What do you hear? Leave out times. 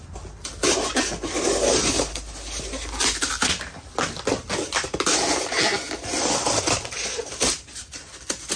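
Pro-Tech TR-3 folding knife's MagnaCut blade cutting through glued double-wall corrugated cardboard: a long run of irregular tearing, scraping cuts with sharp snaps in between.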